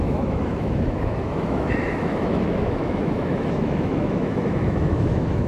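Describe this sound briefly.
Steady wind buffeting the microphone over surf washing against the rocks.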